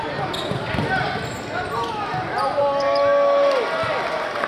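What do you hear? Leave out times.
Basketball game sound in a gym: a ball bouncing on the hardwood court amid a steady murmur of crowd voices.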